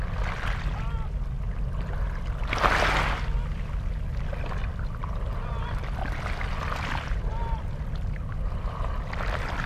sea weaves through black mussels
Trieste, Italy, 8 September 2013, 16:41